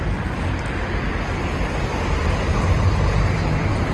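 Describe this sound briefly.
Steady road traffic noise with an uneven low rumble underneath.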